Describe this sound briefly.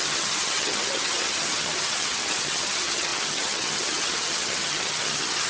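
Steady rush of water from a small waterfall spilling over rock into a pool, a constant even hiss.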